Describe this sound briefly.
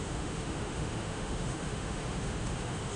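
A small bird's short, high chirps, about six of them at uneven intervals.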